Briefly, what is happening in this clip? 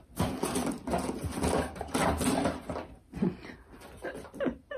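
A Pomeranian puppy nosing and digging through shredded filling and balls in a cardboard box.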